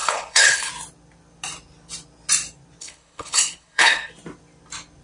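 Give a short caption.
Metal spoon clinking and scraping against a stainless steel bowl and a small plastic cup as chopped pineapple is spooned into the cup: a string of short, irregular clinks and scrapes.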